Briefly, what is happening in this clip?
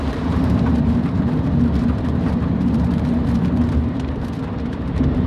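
Car driving in the rain, heard from inside: a steady low engine and tyre drone, with faint ticks of rain on the car.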